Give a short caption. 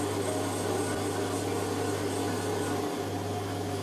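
Small metal lathe running steadily with a constant hum as it turns a brass rod.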